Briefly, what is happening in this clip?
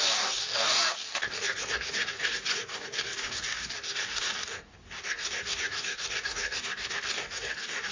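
An angle grinder with a sanding disc runs against the steel blade.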